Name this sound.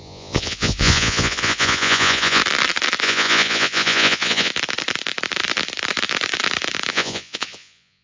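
firework fountain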